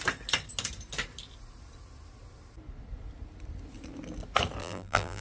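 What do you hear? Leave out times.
Bottles and a glass jar tumbling down concrete steps, knocking against the step edges and breaking, in several bursts of rapid clattering impacts separated by quieter pauses.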